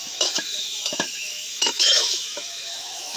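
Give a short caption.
Metal spatula scraping around a metal wok and clinking against it and a steel bowl as fried drumstick pieces are lifted out, with a light sizzle of oil underneath.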